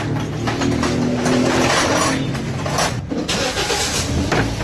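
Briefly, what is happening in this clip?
Workshop sounds.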